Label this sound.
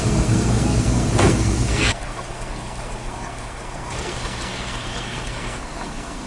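water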